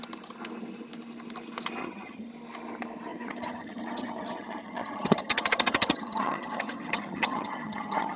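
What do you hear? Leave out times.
Angle grinder cutting into a steel pipe, with a loud whine.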